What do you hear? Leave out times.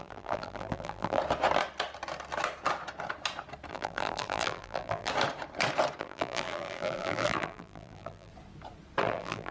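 Cardboard Funko Pop box and its clear plastic insert being handled and opened: a busy run of rustling, crinkling and small clicks.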